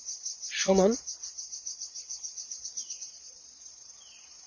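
High-pitched insect trilling, cricket-like, in a fast pulsing rhythm that smooths into a steady trill about three seconds in.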